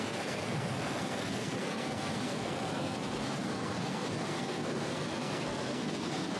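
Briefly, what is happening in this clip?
Steady rushing and splashing of water from a plaza fountain.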